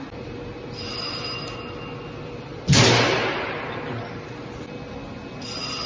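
A single sharp crack of a high-voltage impulse discharge about two and a half seconds in, echoing and dying away over a second or so, one shot in a repeated series of impulse tests on an ESE lightning rod. Faint high steady tones sound briefly between shots.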